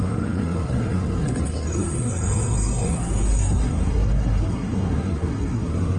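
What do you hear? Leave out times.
Street traffic: a steady low rumble of vehicle engines.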